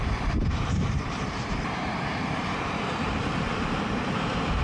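Backpacking gas canister stove lit with a soft low thump about half a second in, then burning with a steady hiss under the cooking pot.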